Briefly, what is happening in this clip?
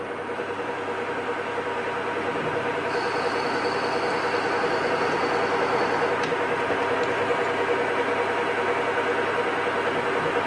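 EMCO V13 metal lathe running under power while single-point cutting a 1 mm pitch thread: a steady whine from the motor and gear train, with a faint high squeal that comes and goes a few times.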